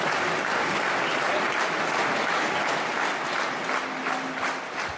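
Audience clapping in rhythm, about three claps a second, easing off near the end as a clarinet sounds a brief held note.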